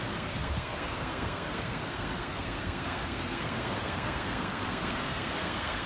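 Hurricane winds blowing steadily through trees, an even rushing noise with wind buffeting the phone's microphone in low rumbles.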